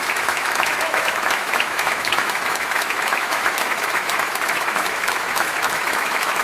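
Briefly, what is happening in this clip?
Audience applauding, a dense and steady clapping that holds at an even level throughout.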